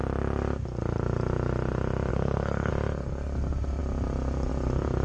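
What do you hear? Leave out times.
KTM 125 Duke's single-cylinder four-stroke engine running under way, pulling through the gears with a brief dip in the engine note at each of about five gear changes.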